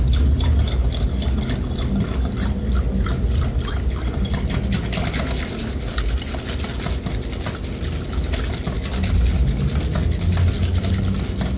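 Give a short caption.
Wire whisk beating a milk-and-yeast mixture in a glass bowl: a faint, quick, irregular run of small clicks as the wires tap the glass, with a soft sloshing of liquid.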